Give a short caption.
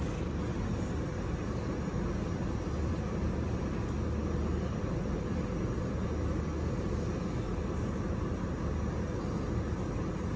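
City feeder bus heard from inside the cabin while driving: a steady low rumble of engine and road.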